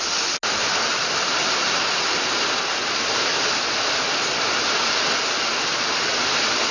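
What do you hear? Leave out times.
Heavy rain falling, a steady dense hiss that doesn't let up.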